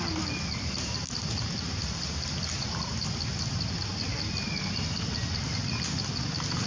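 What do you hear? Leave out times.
Outdoor ambience.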